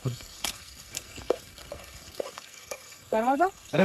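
Oil sizzling in a metal pot over a wood fire, with a few sharp clicks of a metal spoon against the pot as it is stirred. A voice comes in near the end.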